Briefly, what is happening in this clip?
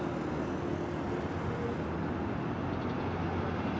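Volvo B5LH hybrid double-decker bus pulling past close by.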